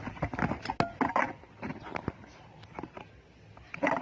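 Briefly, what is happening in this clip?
Handling noise.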